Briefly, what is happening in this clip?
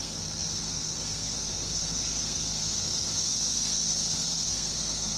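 Chorus of Brood X periodical cicadas (17-year cicadas).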